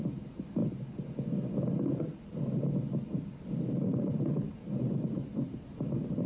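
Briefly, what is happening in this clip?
Recorded pleural friction rub: a dry, crackling rub on each breath in and out.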